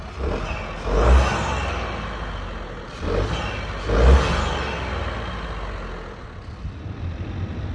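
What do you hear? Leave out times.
Honda Civic 1.0-litre turbocharged three-cylinder engine breathing through a K&N high-flow panel air filter.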